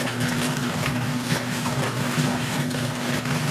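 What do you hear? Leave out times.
Magic Chef compact washing machine agitating during its rinse: a steady motor hum with water churning and splashing in the tub.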